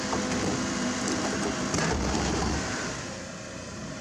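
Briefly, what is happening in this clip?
Kobelco SK75 mini excavator's diesel engine working under hydraulic load, with rock and dirt clattering into a dump truck's bed in several bursts.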